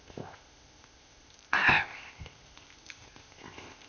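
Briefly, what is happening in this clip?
Close-miked eating sounds: chewing seaweed and noodles with small wet mouth clicks, and slurping broth from the rim of the bowl.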